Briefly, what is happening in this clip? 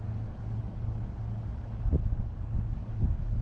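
Car being driven: a steady low engine and road rumble, with a few brief bumps late on.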